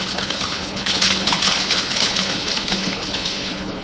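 Rifle drill ripple: a rapid run of sharp clicks and taps as the soldiers in a line handle their rifles one after another, hands slapping and rifles knocking. The clicks are densest about one to three seconds in.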